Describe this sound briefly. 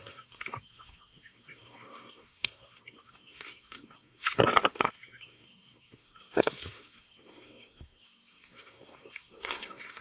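Shallow swamp water sloshing and splashing in irregular bursts as it is stirred by hand, over a steady high-pitched insect drone.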